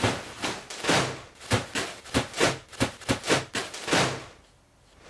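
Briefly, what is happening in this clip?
Plastic-wrapped seat cushions being handled: a quick, irregular run of crinkling rustles of the plastic film with a few knocks.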